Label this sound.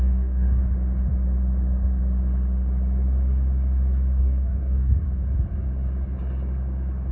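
boat engine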